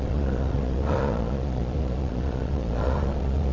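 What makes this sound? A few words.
breathing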